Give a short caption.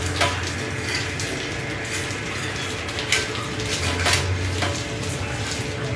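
Rats clambering over a wire-mesh cage trap and rustling in grain: faint, irregular clicks and scratching, over a faint steady hum.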